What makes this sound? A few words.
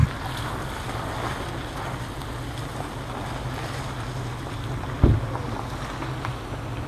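wind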